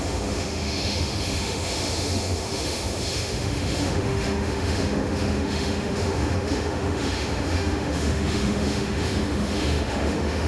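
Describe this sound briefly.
Interior of an MTR M-Train electric multiple unit running through a tunnel: loud, steady wheel-and-rail rumble with rattling and hiss.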